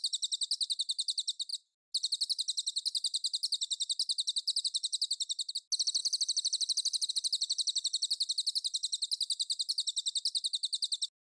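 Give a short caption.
Recorded songbird call used as a training 'master' for caged birds.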